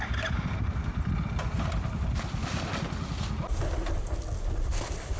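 Hero Splendor motorcycle's small single-cylinder engine running under load as it is pushed up a steep dirt bank, an uneven low rumble.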